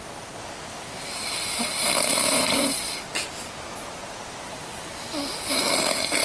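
A sleeping person snoring: two snores about four seconds apart, each lasting well over a second.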